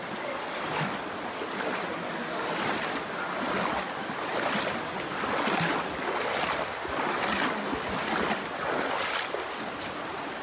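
Steady rush of the shallow Virgin River flowing through a narrow canyon, with water running down the rock walls, and short scuffs recurring about once a second.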